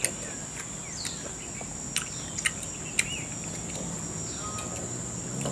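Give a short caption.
Insects droning steadily at a high pitch, with scattered short bird chirps and trills over them and a few small clicks.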